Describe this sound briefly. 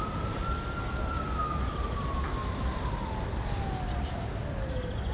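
Emergency vehicle siren wailing: a quick rise.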